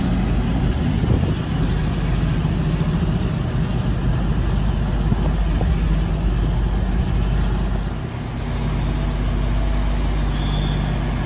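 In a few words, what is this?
diesel locomotive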